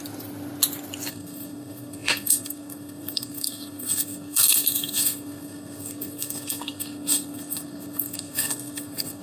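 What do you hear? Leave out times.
Hands kneading, squeezing and folding a thick slime mixed with makeup and glitter, giving irregular sticky clicks and small wet pops.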